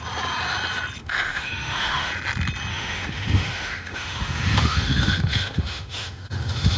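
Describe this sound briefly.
Axial Ryft RC rock crawler's electric motor and geared drivetrain whining in stop-start bursts as it crawls over rocks, with scrapes and knocks from the rig against the rock.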